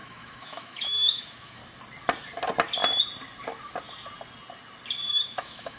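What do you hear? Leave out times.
Insects chirping in the background.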